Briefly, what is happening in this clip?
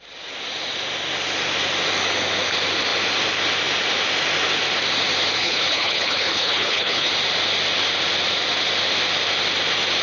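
Cabin noise of a Piper PA-28 single-engine light aircraft on approach: the piston engine and propeller running steadily with a low hum under a loud rush of air.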